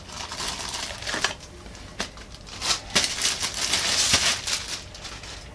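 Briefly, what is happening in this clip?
Clear plastic packing bag crinkling and rustling as a speaker column spacer is pulled out and unwrapped.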